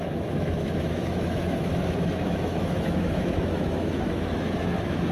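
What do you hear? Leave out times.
Kubota DC-105X combine harvester's diesel engine running steadily as the machine cuts and threshes rice, a continuous drone that grows louder as it comes closer.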